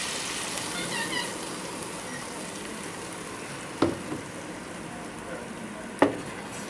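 Hot oil and fried spices sizzling in an aluminium pot as a yogurt and gram-flour mixture is poured in, a steady hiss. Two sharp knocks, about three and a half and five and a half seconds in, are the loudest sounds.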